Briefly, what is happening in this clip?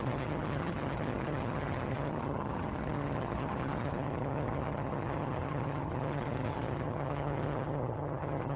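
Paramotor engine and propeller running steadily with a low drone, mixed with wind rush, heard from the pilot's harness in flight.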